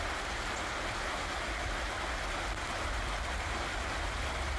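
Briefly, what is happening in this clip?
Creek water rushing steadily over rocks, an even hiss.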